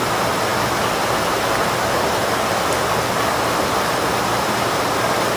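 Small river running fast over rocks: a steady, even rush of water.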